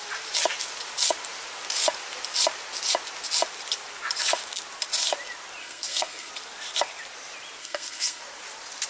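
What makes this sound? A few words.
knife chopping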